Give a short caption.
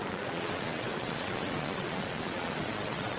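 Bond Falls, water cascading over wide rock ledges, making a loud, steady rush.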